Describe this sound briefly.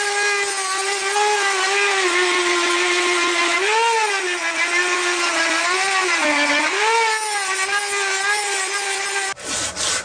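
A handheld rotary tool whines steadily as its bit works the metal, the pitch dipping a few times as it is pressed harder.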